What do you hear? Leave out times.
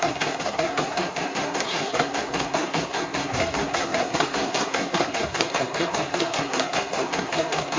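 CNY E960 computerized embroidery machine stitching a design in embroidery mode.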